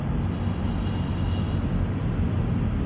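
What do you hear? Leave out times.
Caterpillar excavator's diesel engine running steadily, a dense low rumble heard from inside the cab.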